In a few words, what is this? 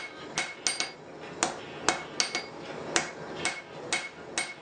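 hammer and anvil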